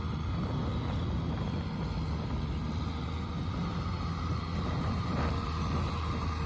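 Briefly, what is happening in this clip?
Kubota M6040SU tractor's four-cylinder diesel engine running steadily under load while pulling a disc plow through mud.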